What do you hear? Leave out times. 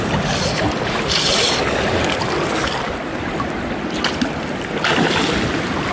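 Steady rush of flowing creek water.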